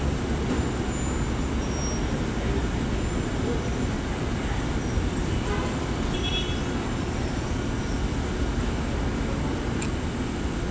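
Steady rumble of a New York City Subway 7 train rolling slowly along the elevated steel structure, blended with street traffic noise. A brief high tone about six and a half seconds in.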